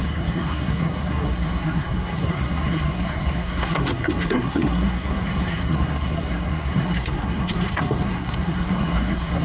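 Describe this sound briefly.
Small fishing boat's engine running steadily at slow trolling speed, a constant low hum, with a few sharp clinks and knocks on board.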